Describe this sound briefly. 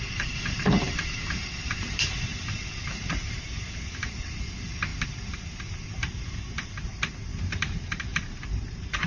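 Scattered small clicks and taps of gloved hands working the valve knobs and brass fittings of a refrigeration manifold gauge set.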